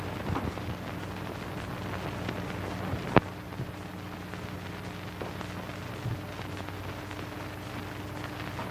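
Steady hum and hiss of an old optical film soundtrack, with a few faint knocks and one sharp click about three and a half seconds in.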